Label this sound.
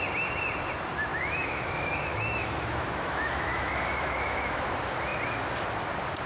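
bird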